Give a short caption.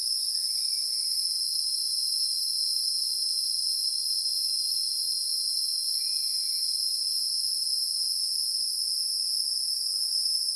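Insects droning steadily at a high pitch without a break, with a few short chirps over them.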